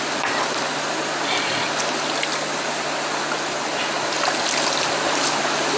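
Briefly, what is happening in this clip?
River water running over rocks in a steady rush, with a few faint clicks.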